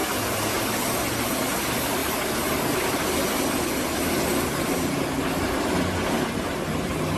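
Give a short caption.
E646 electric locomotive hauling a short train out of the station and passing close by: a steady hum of its motors over the rumble of wheels on rail, growing louder as it approaches.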